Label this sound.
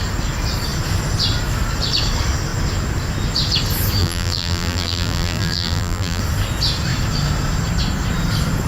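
bird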